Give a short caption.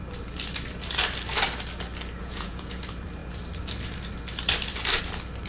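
Plastic wrappers of trading-card packs being torn open and crinkled, in irregular short bursts, over a steady low hum.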